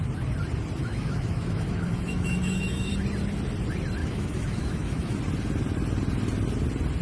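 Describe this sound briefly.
Street traffic of many motorbikes and scooters: a steady rumble of small engines.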